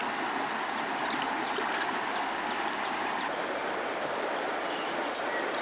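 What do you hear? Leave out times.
Shallow river water flowing steadily, with a few short sharp clicks over it.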